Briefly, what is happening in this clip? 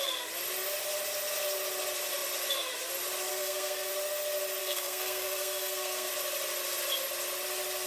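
Handheld power drill drilling out rivets in a steel vehicle chassis frame.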